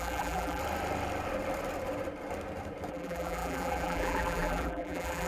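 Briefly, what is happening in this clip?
Longarm quilting machine stitching continuously.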